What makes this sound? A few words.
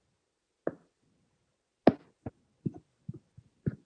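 stylus taps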